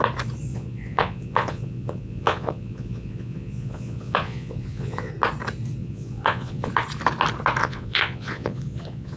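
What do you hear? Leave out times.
Silicone pop-it fidget toy being pressed with the fingers, its bubbles popping with sharp clicks.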